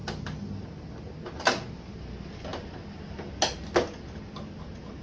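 Short sharp clicks and knocks of a screwdriver and hands working the plastic rear cabinet of a CRT television, a few light ones, a louder knock about one and a half seconds in and two more close together near four seconds. A low steady hum runs beneath.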